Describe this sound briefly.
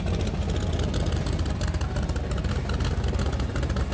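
A loud vehicle engine running, heard as a rapid train of sharp exhaust pulses over a low rumble.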